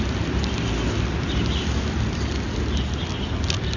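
Outdoor ambience: a low, uneven rumble like wind on the microphone, with faint bird chirps now and then.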